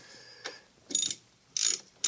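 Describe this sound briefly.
Hand ratchet wrench driving in a caliper bolt on a front disc brake caliper.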